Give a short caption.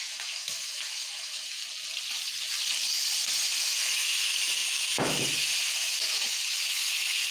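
Tongkol (mackerel tuna) pieces sizzling in spicy chili paste in a metal wok, stirred with a metal spatula that scrapes and taps against the pan.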